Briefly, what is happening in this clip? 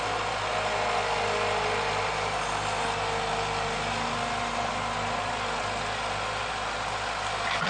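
Wheeled forestry harvester's diesel engine running under load with a steady whine as its crane boom and harvester head swing.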